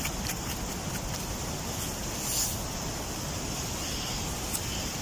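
Steady rushing wind noise, with a few faint clicks and scrapes from a knife trimming a bolete mushroom's stem.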